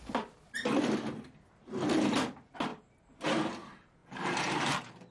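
Drawers of a metal-framed cabinet being pulled open and pushed shut one after another. There are about four sliding scrapes of half a second each, with short sharp knocks between them, during a hurried search.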